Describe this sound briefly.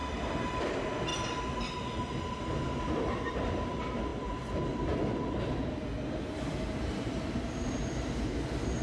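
New York City subway train running through a station with its wheels squealing in thin, high tones.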